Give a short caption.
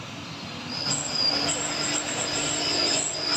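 Low background noise.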